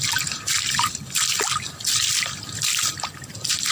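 Footsteps splashing and squelching through shallow water on a wet tidal flat: a wet slap about every three-quarters of a second, with small drips between.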